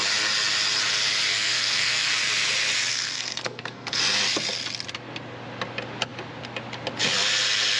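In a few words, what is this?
cordless ratchet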